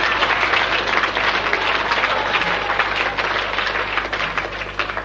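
Audience applauding, a dense clatter of clapping that fades away near the end.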